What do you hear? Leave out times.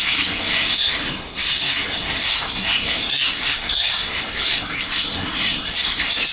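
Society finches chirping and twittering continuously in quick, high notes.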